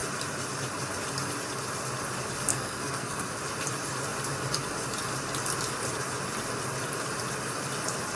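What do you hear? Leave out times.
Steady rain-sound ambience, an even hiss of falling rain, with small scattered crackles of burning firewood.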